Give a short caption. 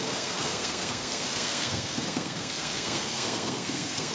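Heavy rain pouring down in a steady downpour on pavement and cars.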